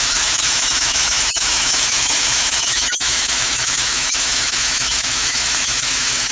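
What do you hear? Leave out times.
Ground beef with red onion and peppers sizzling steadily in its own rendered fat in a stainless steel frying pan, with a few small pops, the burner just switched off.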